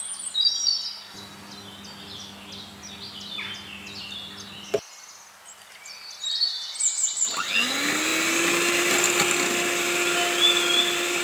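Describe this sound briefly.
Electric hand mixer whisking eggs and sugar.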